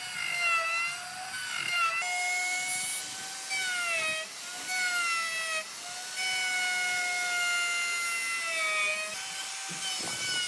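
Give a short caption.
Electric plunge router running at high speed and cutting into reclaimed railway-sleeper hardwood. Its motor whine dips in pitch and recovers again and again as the bit bites into the wood.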